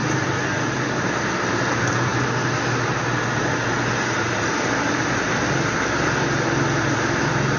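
A steady low mechanical drone with an even rush of noise over it.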